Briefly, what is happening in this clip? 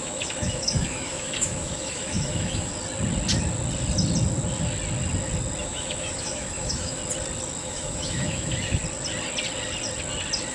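Outdoor ambience at the edge of a lake.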